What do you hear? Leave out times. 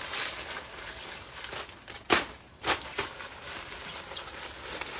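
Fabric of a DOD Kamaboko tunnel tent rustling and flapping as it is lifted and handled during pitching, with footsteps on dry leaves.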